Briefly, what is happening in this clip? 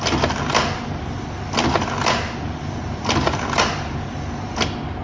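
Canon Pixma G2010 inkjet printer running a print-head cleaning cycle.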